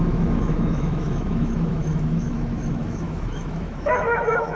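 A low background drone fading slowly, with a dog giving one short cry about four seconds in.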